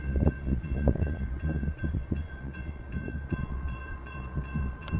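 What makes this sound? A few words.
crossing bell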